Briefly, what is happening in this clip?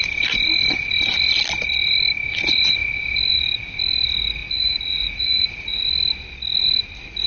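Night insects chirping steadily in two layers.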